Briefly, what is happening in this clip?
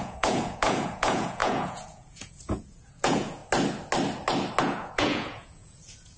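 Hand tools striking wood: a long series of hammer and chopping blows in uneven bursts.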